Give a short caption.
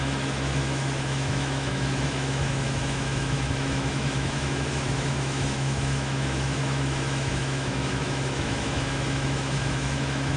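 Motorboat engine running steadily, a constant hum over an even hiss.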